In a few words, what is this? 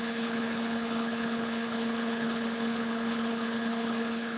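moulder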